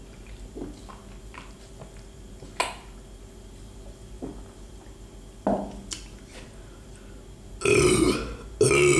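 A woman burping loudly twice, about a second apart, near the end, from gulps of carbonated Thums Up cola; a few faint clicks come before.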